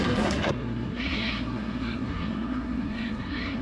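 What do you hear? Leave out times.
A ute's engine running, heard from inside the cab, with a few clicks and rattles.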